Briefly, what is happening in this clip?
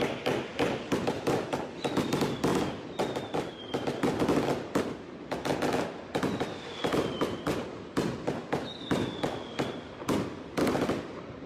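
Fireworks going off in a rapid, continuous string of bangs and crackles.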